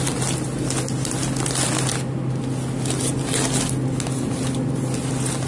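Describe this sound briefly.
Ribbon and bouquet wrapping paper rustling and crinkling in short irregular bursts as ribbon loops are added to a bow by hand, over a steady low hum.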